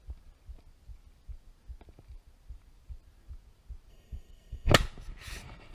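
A single sharp shot about five seconds in, fired to kill a hooked alligator, followed by a brief rush of noise. Before it, only soft low thumps.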